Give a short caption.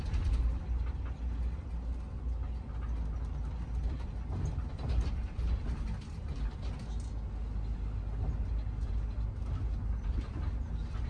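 Parks Canada shuttle bus on the move, heard from inside.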